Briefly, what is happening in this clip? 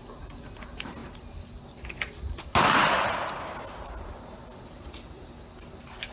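Loud gunshots on an outdoor firing range, each ringing out with an echoing tail.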